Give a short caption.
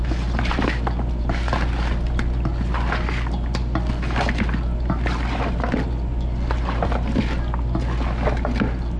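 Wooden spoon stirring seasoned raw chicken pieces in a stainless steel bowl.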